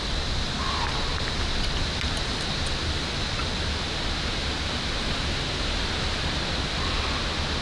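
Steady rushing noise with a faint, thin high tone held throughout, and one faint tick about one and a half seconds in.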